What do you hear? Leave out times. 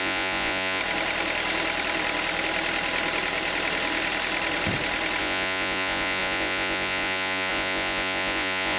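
Band sawmill running steadily with no cut under way: a constant mechanical drone with a steady high tone.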